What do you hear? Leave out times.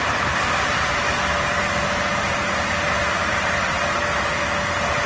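Biodiesel cog-railway locomotive's engine idling steadily: a low rumble under a broad hiss, with a steady whine.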